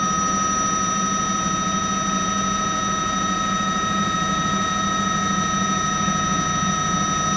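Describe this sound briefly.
Helicopter turbine engine noise heard from the cabin: a steady drone with several steady high whining tones over a hiss.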